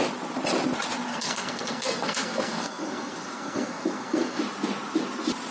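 Sharp little plastic clicks and knocks as a charger plug with a Bluetooth receiver is handled and plugged into a socket. Then, from about three and a half seconds in, a run of soft fingertip taps on a phone screen.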